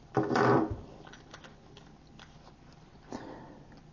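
Screw-down steel watch case back being turned off by hand: one loud, short creaking squeak about half a second in, then light scrapes and small clicks as it turns in its threads.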